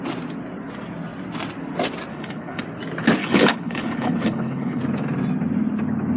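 BMW X5 3.0-litre turbo diesel idling as a steady low hum. About three seconds in, two sharp clunks a fraction of a second apart as the tailgate is unlatched and opened.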